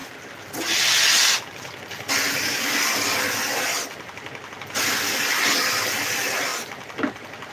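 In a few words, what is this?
belt sander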